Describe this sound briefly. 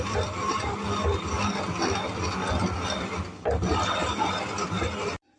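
Electric stick blender running in thick cake batter, its motor humming as it churns flour into the wet mix with an uneven, knocking texture.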